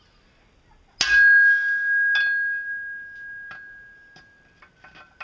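A hammer strikes a steel pipe about half a second in, and the pipe rings with a high, steady tone that slowly fades. A lighter second blow follows a second later, then a few faint taps near the end.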